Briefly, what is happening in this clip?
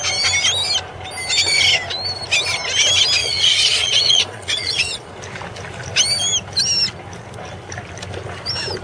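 A flock of gulls calling as they dive on baitfish.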